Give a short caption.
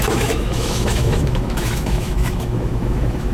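Intermittent rustling, sliding and light clicks of trading cards and card boxes being handled and moved around on a tabletop.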